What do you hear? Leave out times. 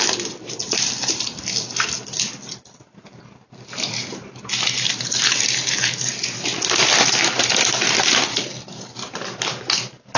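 Crinkly plastic bag of Blue Razz Blow Pops being handled, in two long stretches of crinkling and rustling with a few sharp clicks.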